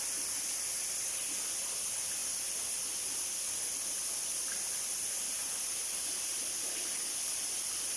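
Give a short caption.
Water pouring steadily into a shallow pool from an inlet, an even, unbroken hiss.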